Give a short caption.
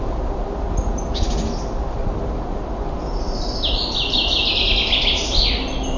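High chirping calls over a steady low rumble.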